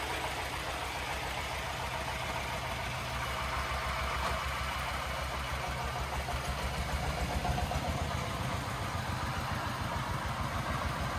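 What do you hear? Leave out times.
Công nông three-wheeled tipper truck's 24 hp single-cylinder diesel engine running steadily with a fast, even chugging beat.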